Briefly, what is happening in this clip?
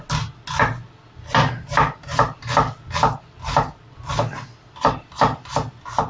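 Kitchen knife chopping an onion on a wooden cutting board.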